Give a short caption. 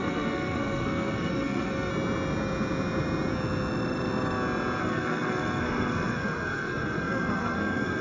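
Electric motor and propeller of a radio-controlled glider running steadily, heard from a camera on board over a constant rush of air.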